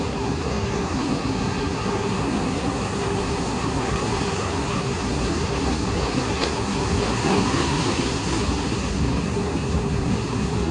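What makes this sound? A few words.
ocean waves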